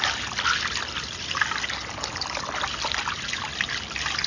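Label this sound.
running water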